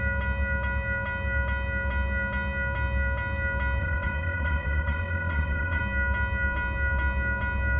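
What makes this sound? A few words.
locomotive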